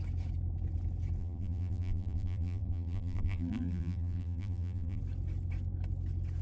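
Steady low hum inside a parked car's cabin, with quiet eating noises: a plastic fork scraping in a plastic bowl and chewing. A short hummed "mm" comes about three and a half seconds in.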